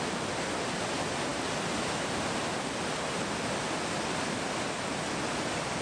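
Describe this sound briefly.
Waterfall and whitewater rapids rushing over rock.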